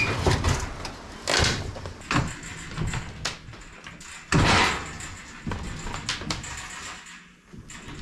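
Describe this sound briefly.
Irregular heavy knocks, thumps and scrapes of an old Detroit Jewel cookstove's metal body being rocked corner to corner and walked across a deck and through a doorway.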